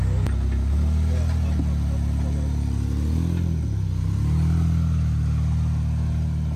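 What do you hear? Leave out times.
An off-road vehicle's engine pulling under load, its revs rising and falling.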